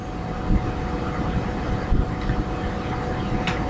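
Steady background rumble and hiss with a faint constant hum.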